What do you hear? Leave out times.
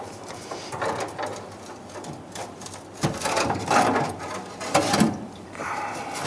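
Irregular knocks, clicks and scrapes of a steel fuel tank being pushed up into place under a 1997 Ford Explorer.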